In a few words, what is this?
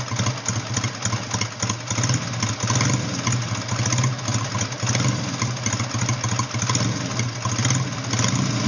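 motorcycle engine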